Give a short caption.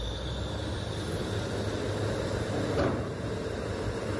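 BEML crawler bulldozer's diesel engine running steadily under load as the dozer works the ore pile.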